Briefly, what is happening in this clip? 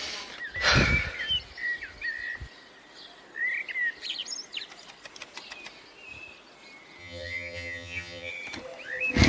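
Birds chirping and a thump in a quiet yard.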